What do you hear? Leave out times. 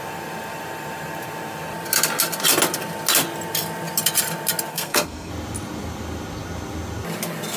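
Small stainless steel wire racks clinking and rattling against each other and a steel worktable as they are handled.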